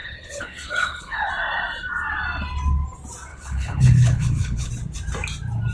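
A rooster crowing faintly: one long call that falls away about two and a half seconds in.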